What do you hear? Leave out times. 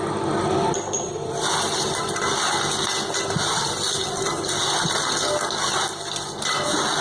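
Crisp fried jackfruit-fibre strands being tossed and mixed by hand in a stainless steel bowl.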